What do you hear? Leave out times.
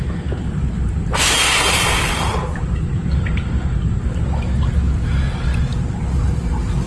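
Hands working in shallow creek water among rocks.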